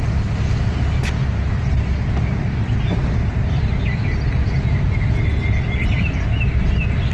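Steady low outdoor rumble, like wind on the microphone or distant traffic, with a few faint high bird chirps about halfway through.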